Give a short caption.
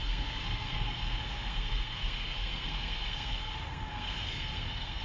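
Dual-sport motorcycle riding at a steady cruise, the engine running under a constant rush of wind and road noise on a GoPro microphone. The engine note rises a little a couple of times.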